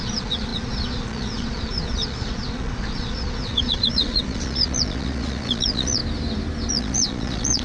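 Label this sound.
chick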